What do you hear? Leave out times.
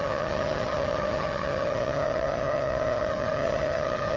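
A 250-size quadcopter's four brushless motors and propellers whining steadily in flight, heard from on board. The pitch wavers slightly up and down with throttle.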